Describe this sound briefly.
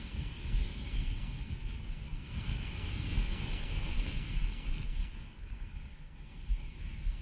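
Wind buffeting the microphone of a camera on a snowboarder riding downhill.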